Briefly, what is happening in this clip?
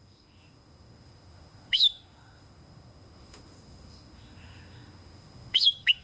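Red-whiskered bulbul singing.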